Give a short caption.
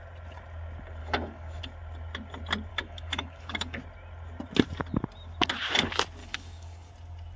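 Metal clinks, knocks and scrapes as a sprayer's PTO driveshaft yoke is worked by hand onto a tractor's splined PTO shaft.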